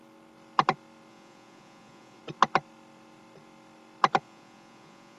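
Computer mouse clicking: a double click about a second in, a quick run of three clicks near the middle, and another double click about four seconds in.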